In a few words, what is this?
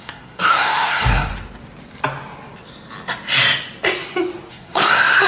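laughter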